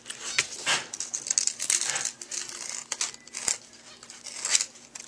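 Sandpaper rubbed by hand around the end of a copper pipe, cleaning it bright for soldering: a quick run of scratchy strokes, thinning out to a few single strokes and a sharp click in the second half.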